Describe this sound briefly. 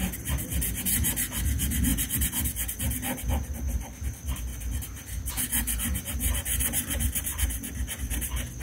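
A crayon scribbling back and forth on a colouring-book page.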